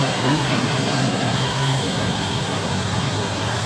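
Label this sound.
machine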